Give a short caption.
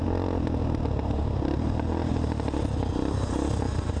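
Off-road bike's engine running hard under way, its pitch rising and falling again and again as it is revved up and eased off.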